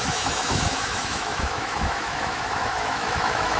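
Cordless right-angle drill running steadily as it turns a square-drive screw in the inverter's mounting.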